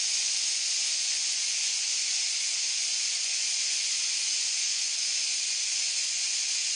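Cooling air blowing steadily through an ACF bonding machine's hot bonding head after a bond, a loud even hiss while the head's temperature drops.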